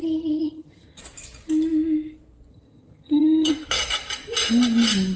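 Metal cutlery clinking against a ceramic dinner plate as a fork and knife are laid down, a short clatter about a second in and a longer, louder one about four to five seconds in. A woman hums short phrases in between.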